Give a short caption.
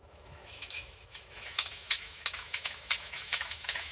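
Aerosol spray paint can spraying.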